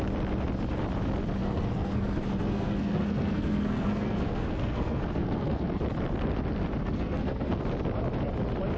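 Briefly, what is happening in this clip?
Wind rushing over the microphone while riding an Aprilia Tuareg 660 motorcycle, loud and steady throughout. Underneath it.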